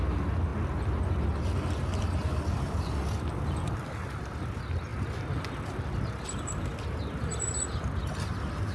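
Outdoor walking ambience: a steady low rumble of wind and distant traffic, with faint footsteps on paving.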